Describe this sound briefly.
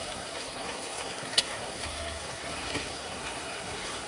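Banana slices deep-frying in oil and brown sugar in a wok: a steady sizzle and bubbling of the hot oil.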